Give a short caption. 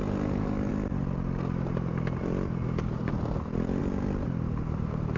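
Motorcycle engine running loudly at road speed, its pitch rising and falling as it is revved.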